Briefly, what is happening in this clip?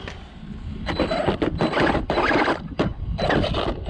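Brushless motor of a Remo Hobby 1035 M-Maxx 1/10 scale RC monster truck, running on a 3S battery, whining and rising and falling in pitch as the truck accelerates and slows.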